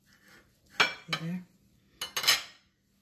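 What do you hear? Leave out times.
A metal ladle and knife clinking and scraping against a ceramic plate while sauce is ladled over sliced pork: a few separate clinks with a short ring.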